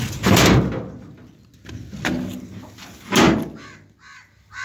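Rusty sheet-metal gate being worked open: three loud metal bangs and scrapes, the first, about half a second in, the loudest. Short chicken calls follow near the end.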